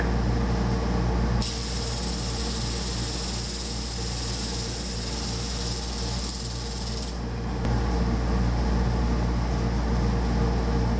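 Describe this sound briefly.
Shop-built drum sander running steadily, its 1/3 HP motor turning a 5-inch sandpaper drum at about 1100 RPM, with a dust collector drawing through its hood: a steady hum.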